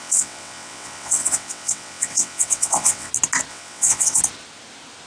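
Computer keyboard being typed on: faint, irregular key clicks as an email address is entered, stopping near the end.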